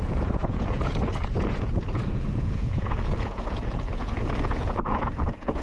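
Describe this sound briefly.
Mountain bike descending a dirt trail at speed: steady wind buffeting the camera microphone over the rush of tyres on dirt, with frequent clicks and knocks from the bike rattling over bumps.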